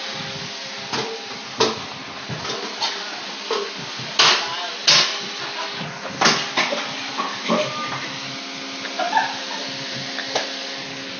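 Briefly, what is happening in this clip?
Irregular knocks and bumps, a dozen or so.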